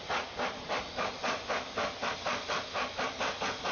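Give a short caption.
SECR P Class 0-6-0 tank locomotive No.323 working a train under steam.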